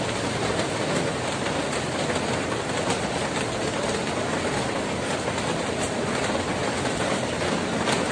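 Steady rain falling, an even hiss with scattered sharper drops.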